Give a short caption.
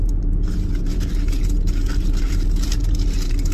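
Steady hum of a car idling, heard inside the cabin, with paper crinkling as a burger wrapper is unfolded.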